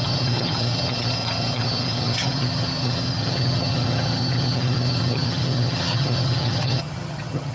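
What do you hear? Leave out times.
Steady electrical hum from substation transformers.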